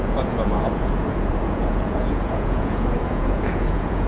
Am Hauptbahnhof Ebene A // gegenüber Gleis, Frankfurt am Main, Deutschland - 24. April 2020 Gleiszugang
Starts with the escalator, but the one that leads directly into the platforms. Shortly after arriving there someone asks for money. This is one of the big differences to the time before Corona: the beggars are more bluntly asking for money. They were there before, but since there are less people and people are giving less money (like me), they have to ask more. In a recording I did.a little bit later at the trainstation of the airport a man complains that the situation has become more difficult...
There is an anouncement with a sound I never heard before, the voice asking people not to stay on the platform (as far as I understand).
Hessen, Deutschland, 24 April, ~15:00